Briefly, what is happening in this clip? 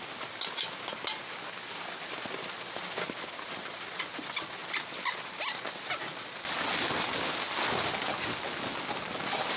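Steady rain falling.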